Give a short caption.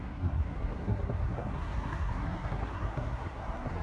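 Road and wind noise inside a car cruising at highway speed.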